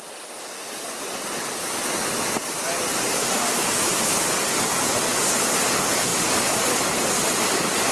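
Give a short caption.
Steady rush of wind on the microphone and water churning along a moving boat on the lake, with no distinct engine tone.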